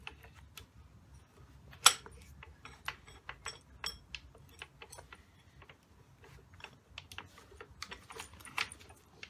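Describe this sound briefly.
Irregular metal clicks and clinks as a coil spring compressor's hooks and threaded rods are handled and seated onto a strut's coil spring.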